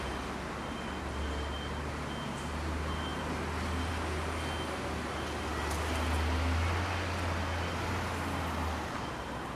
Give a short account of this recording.
Fullmoon on Istanbul, nightwalk from Fulya through Şişli to Nışantaşı. Part I